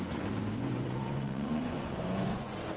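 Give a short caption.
Vehicle engine running through traffic.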